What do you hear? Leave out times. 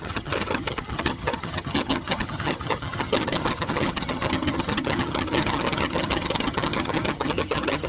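Several homemade whirling bottle toys (plastic bottles on strings whirled around hand-held sticks) making a dense, continuous rasping buzz together.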